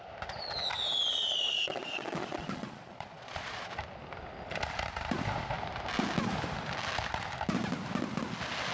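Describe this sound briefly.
Fireworks display: sharp bangs and crackling from bursting shells and ground effects.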